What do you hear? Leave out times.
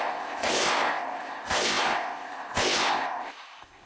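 Gunfire.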